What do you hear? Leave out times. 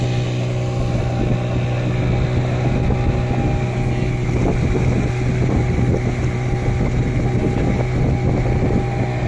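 Speedboat outboard engine running at a steady cruising speed with a constant drone, with wind buffeting the microphone.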